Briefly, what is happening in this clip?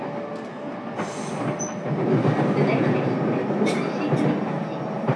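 Running sound of a JR East E233-series electric train heard from inside a motor car: steady wheel-on-rail and under-floor running noise, with a few sharp clicks from rail joints.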